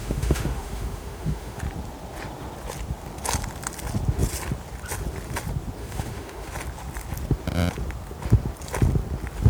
Soundscapes > Nature
Mildura - Walking crunchy
Soundscape recording from outback Australia - Mildura. Plane in distance. wind, very quiet recording.
Soundscape, Wind, Mildura